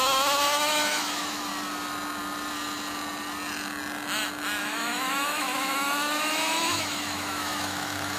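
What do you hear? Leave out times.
Small nitro RC car engine running on petrol, revving up and down repeatedly as the car drives.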